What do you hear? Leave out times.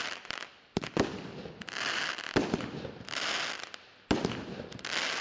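Minas Fireworks Posseidon multi-shot fireworks cake firing.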